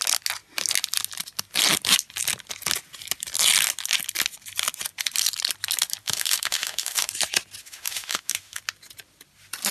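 Foil Pokémon TCG booster-pack wrapper being torn open and crinkled by hand: a dense run of sharp crackles and rustles, loudest about three and a half seconds in.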